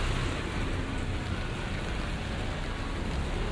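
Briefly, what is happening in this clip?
Steady hiss of light rain on a wet city street, with the low hum and wet tyre hiss of slow-moving vehicles.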